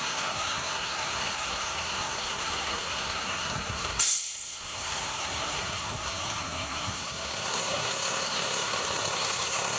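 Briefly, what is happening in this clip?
School bus engine running steadily, with a constant hum.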